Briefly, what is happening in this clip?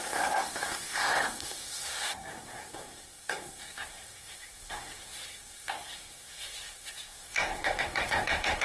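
A spoon stirs and scrapes arborio rice and onions toasting in butter in a cast iron skillet.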